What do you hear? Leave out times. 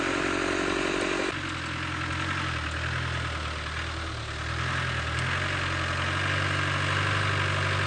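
Engine of a tracked Land Rover running, its pitch and loudness shifting abruptly several times over the stretch.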